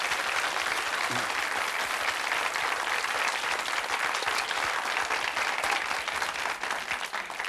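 Crisp rice crust (sizzling rice) crackling and sizzling as hot seafood and sauce are poured onto it: a dense, continuous crackle, like applause, that fades near the end.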